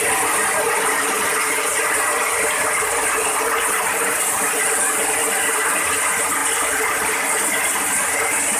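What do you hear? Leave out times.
Steel hammer mill, belt-driven by an electric motor, running at a steady speed while grinding grain into flour. It makes a loud, even mechanical whirr with several steady tones and a high hiss, unchanged throughout.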